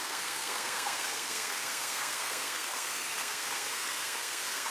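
Water pouring down in thin streams from an opening in the tunnel roof and splashing onto the floor, a steady, even splashing hiss.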